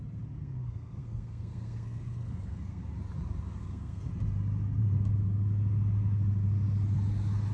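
Dodge Challenger R/T's 5.7-litre HEMI V8 droning steadily at highway speed, heard from inside the cabin, with tyre hiss from the wet road. About halfway through, the engine note steps up louder as the car gathers speed.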